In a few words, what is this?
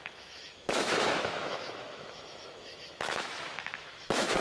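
firework cake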